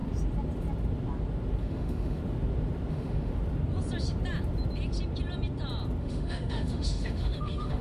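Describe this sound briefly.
Steady low road and engine rumble inside the cab of a 1-ton refrigerated box truck driving at highway speed.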